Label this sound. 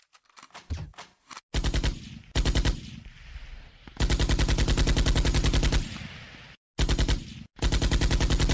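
gunfire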